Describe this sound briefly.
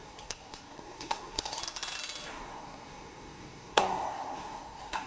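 A coated strip being handled, giving a few sharp knocks and clicks. Most are light taps.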